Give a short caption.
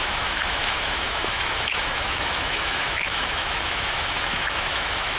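Light rain falling steadily as an even hiss, with a few sharp clicks scattered through it.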